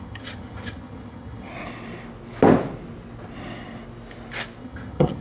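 WD-40 aerosol can sprayed in short hissing bursts, twice early on and once more near the end, lubricating a door hinge pin and hinge. A single sharp knock on the workbench about two and a half seconds in is the loudest sound, and two light clicks come near the end.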